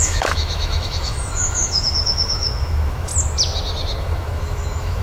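Small birds chirping, with a short high pulsed trill and a few quick falling calls, over a low steady rumble of outdoor noise. A single sharp click comes about half a second in.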